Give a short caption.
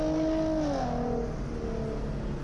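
2013 Hyundai Genesis Coupe's 3.8-litre V6 through an ISR race exhaust, heard from inside the cabin.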